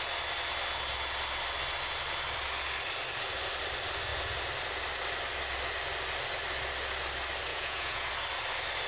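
Cordless drill running steadily at full speed, spinning an unpowered brushless RC motor clamped in its chuck, with a thin steady high whine over the drone.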